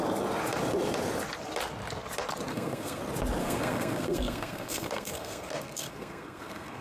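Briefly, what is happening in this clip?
Skateboard wheels rolling over rough pavement at speed, with a steady gritty roll broken by many sharp clicks over cracks and seams.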